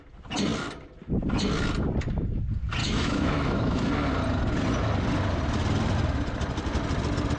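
The 200 cc pushrod four-stroke engine of a homemade tricycle ATV, started without a battery. After a sharp knock about half a second in, it catches suddenly about a second in and runs loud and steady, settling quieter near the end.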